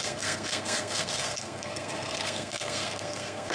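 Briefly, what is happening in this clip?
Knife sawing back and forth through the peppercorn crust of a cooked bone-in ribeye steak, a faint rasping of repeated strokes.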